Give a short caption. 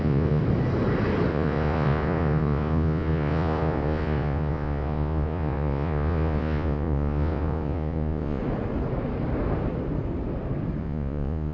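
Boeing 737 jet airliner's two engines at takeoff thrust on the takeoff roll.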